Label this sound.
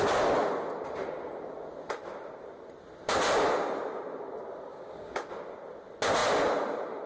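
pistol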